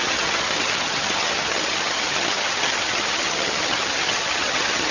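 Steady rain falling through the woods, an even hiss at a constant level.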